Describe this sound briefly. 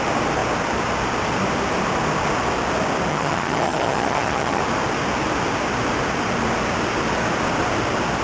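Steady, even rushing hiss at a constant level.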